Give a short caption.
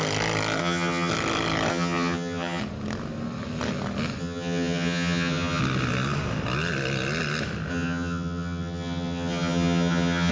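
Racing quad engines of the over-450 cc class revving hard as two quads chase each other round a dirt track, the pitch climbing under acceleration and dropping back again and again.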